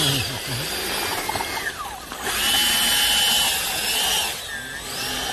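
Freewing F-16's 90 mm electric ducted fan whining as the jet taxis. The pitch rises, holds briefly and falls several times as the throttle is opened and closed, with one long falling glide about one and a half seconds in.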